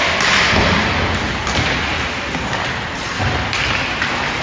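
Ice hockey play on a rink: a steady hiss of skates scraping the ice, broken by a few sharp knocks of sticks, puck and boards.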